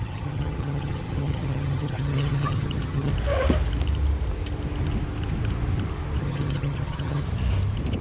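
Off-road Jeep's engine running at low revs as it crawls over a steep obstacle, with heavy wind buffeting the microphone that makes a steady low rumble.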